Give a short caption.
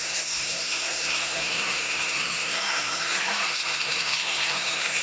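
Cordless drill spinning an abrasive sanding disc against the steel of a knife blade and tang: a steady motor whine over a scratchy grinding hiss.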